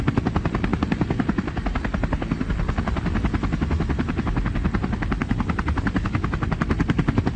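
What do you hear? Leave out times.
Coast Guard helicopter heard from on board: a steady, dense low rumble of rotor and turbine with the rapid chop of the blades.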